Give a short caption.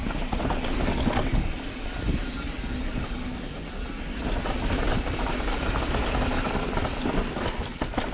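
Mountain bike riding fast down a dirt trail: a continuous rush of tyre noise on dirt, the bike rattling and wind across the microphone.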